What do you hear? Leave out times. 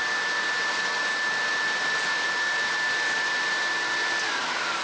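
Vertical CNC router (MechaPlus Pro Vario 3020 ZK) spindle and its dust extractor starting abruptly, running with a high whine over a loud rushing noise while the spindle routes a plywood panel.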